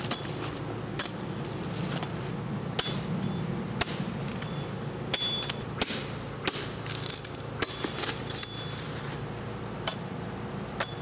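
Machete chopping the leafy side branches off a freshly cut sapling: a run of sharp, irregular chops, about two a second, many with a brief metallic ring from the blade.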